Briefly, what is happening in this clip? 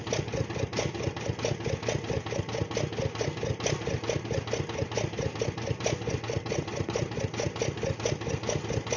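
The engine driving a small water-well boring rig running steadily, with a fast, even knocking beat.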